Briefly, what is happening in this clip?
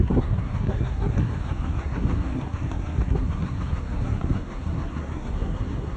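Diesel engines of refrigerated trucks moving slowly, together with a forklift working nearby.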